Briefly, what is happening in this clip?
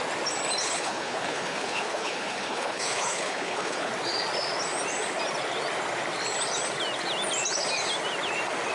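Running water of a stream, a steady rushing.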